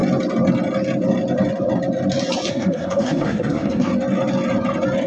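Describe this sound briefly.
Home-built 180-watt dough mixer running at its fast speed, its hook kneading a lump of dough round a stainless steel bowl: a steady motor hum with a constant tone.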